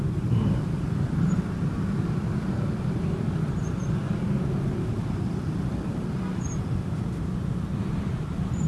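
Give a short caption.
Steady low rumble of a vehicle on the move: engine, road and wind noise with no distinct engine note.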